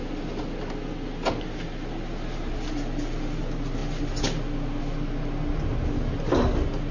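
A few light clicks and one louder clunk near the end as the choke knob and linkage of an old Lawn Chief riding tractor are worked back and forth, over a steady low hum.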